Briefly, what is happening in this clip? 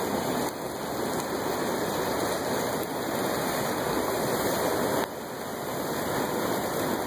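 Steady rush of ocean surf and churning sea water.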